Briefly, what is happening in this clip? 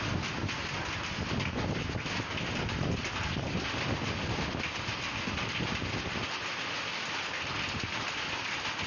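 Hailstorm: hail and heavy rain pelting the ground and plants, a loud, steady, dense patter of countless small impacts.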